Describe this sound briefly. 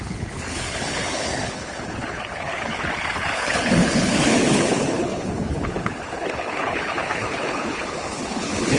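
Black Sea waves breaking and washing up a pebble beach.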